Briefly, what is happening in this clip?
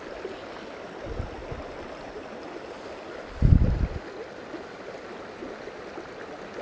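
Small mountain creek running over rocks and riffles.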